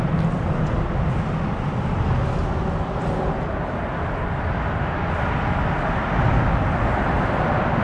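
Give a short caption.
Steady low rumble of motor traffic on the bridge, unbroken and with no distinct events.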